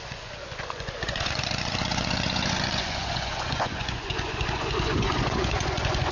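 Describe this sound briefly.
Harley-Davidson Sportster's air-cooled 45-degree V-twin running.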